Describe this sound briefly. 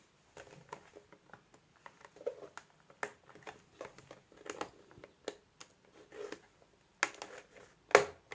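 Plastic laptop display bezel being pried off the lid by hand, its clips snapping loose in a series of irregular sharp clicks and snaps.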